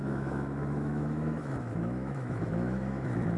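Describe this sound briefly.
ATV engine running under throttle while circling in snow, its pitch dropping and climbing back several times as the rider eases off and opens up again, with steady stretches between.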